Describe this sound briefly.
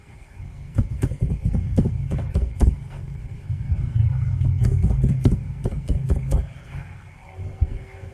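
Typing on a computer keyboard: short, irregular runs of keystrokes as numbers are entered digit by digit.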